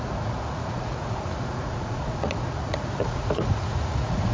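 Kitchen knife cutting raw chicken off the bone and tapping on a wooden chopping block: a few sharp taps in the second half, the loudest about three and a half seconds in, over a steady low hum.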